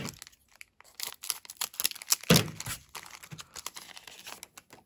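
Foil trading-card booster pack wrapper crinkling and being torn open: irregular crackles, loudest about two and a half seconds in.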